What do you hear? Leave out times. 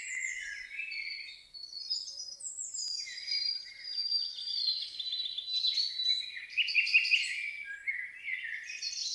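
Songbirds singing, a near-continuous run of quick, varied chirping and warbling phrases.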